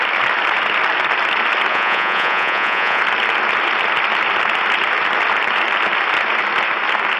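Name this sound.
audience applause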